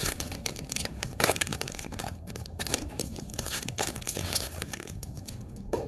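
Foil wrapper of a Magic: The Gathering booster pack crinkling and crackling as it is torn open by hand, with many small sharp crackles that thin out near the end.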